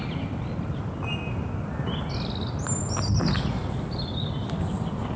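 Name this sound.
bird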